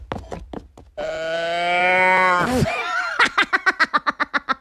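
A Minion's voice offscreen: a long, held wailing cry of about a second and a half that falls off at the end, followed by a rapid string of short cries or giggles, about six a second. Faint quick taps come before the cry.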